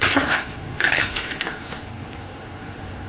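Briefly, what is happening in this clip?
A few brief rustles from handling paper and craft materials.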